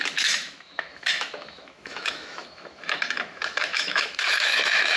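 Small metallic clicks and clinks of a nut and washer being threaded by hand onto the mounting stud of an amber hazard light on its metal bracket, with a busier scraping rattle near the end.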